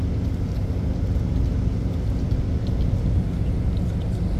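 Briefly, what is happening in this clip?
Steady low rumble of a ship's engines and machinery, with a few faint ticks over it.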